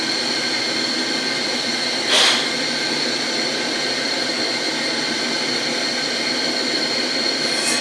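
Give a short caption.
Aluminum pan being handled.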